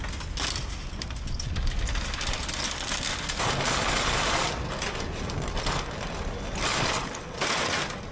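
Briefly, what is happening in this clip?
Plastic shopping cart being pushed along, its wheels and basket rattling steadily.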